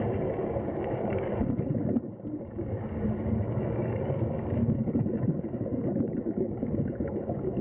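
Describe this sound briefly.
Muffled rushing and gurgling underwater ambience.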